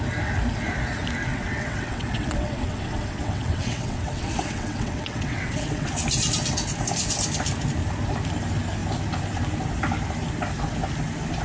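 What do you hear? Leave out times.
Mustard seeds dropped into hot oil in a steel kadai.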